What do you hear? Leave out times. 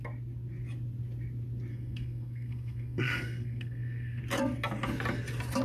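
Hands handling the refrigerator's defrost drain hose and the parts around it, making small clicks and knocks.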